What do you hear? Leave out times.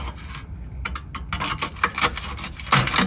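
Hand work on a small metal toy car: scattered clicks and taps of metal parts and tools, with stretches of rasping and scraping.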